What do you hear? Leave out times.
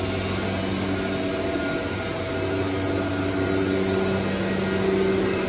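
Becker VTLF rotary-vane vacuum pump running with a steady hum while it pulls vacuum on the CNC router's vacuum table.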